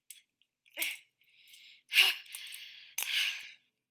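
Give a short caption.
Adhesive tape pulled off the roll to fix a hairbrush to a hand, in several rasping pulls. A few short rips come first.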